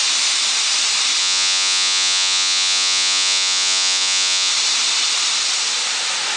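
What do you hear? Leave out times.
Steady hiss of steam from a standing NRZ 16A Garratt steam locomotive.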